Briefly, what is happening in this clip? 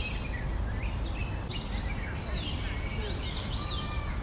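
Many birds chirping and calling in quick, irregular bursts, over a steady low background rumble.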